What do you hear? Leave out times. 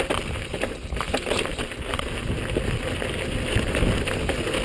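Mountain bike rolling fast down a rough stony trail: tyres crunching over gravel and the bike rattling, with occasional sharp knocks from bumps. Wind rushes over the camera microphone throughout and gets louder at times.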